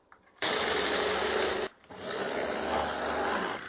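Electric mini chopper motor running in two pulses of about a second and a half each, its blade chopping raw garlic cloves in the plastic bowl.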